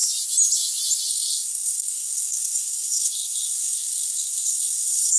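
Small songbirds giving short, high chirps over a faint hiss: a few just under half a second in and a quick cluster of sharper calls near the end.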